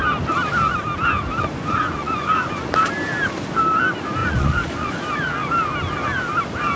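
A flock of birds calling all at once: a dense, unbroken chatter of short, wavering, overlapping calls, with a low rush of noise underneath.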